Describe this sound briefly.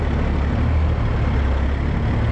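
Heavy diesel truck engines running, in a string of clips with abrupt cuts between trucks.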